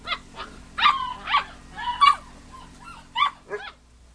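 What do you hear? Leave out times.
Basset hound puppies yapping and yelping as they play.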